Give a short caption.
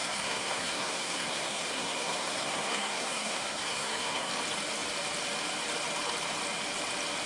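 Kuppet twin-tub portable washer running its wash cycle, the motor and wash impeller churning water and towels in the tub: a steady mechanical drone with a high tone running through it.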